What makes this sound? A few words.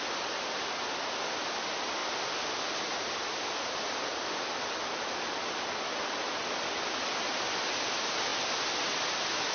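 wind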